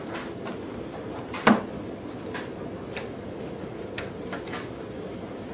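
Plastic fairing panel on a motorcycle being worked loose and pulled away by hand: a run of light plastic clicks and knocks, with one sharp, much louder snap a little under one and a half seconds in as its push-in prongs let go.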